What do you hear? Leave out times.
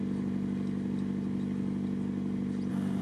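Diesel engines of a Godwin dewatering pump and a trailer generator running steadily at a flood dyke, pumping out floodwater.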